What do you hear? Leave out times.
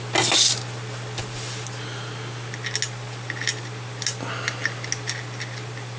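Tweezers handling a small power FET against the circuit board.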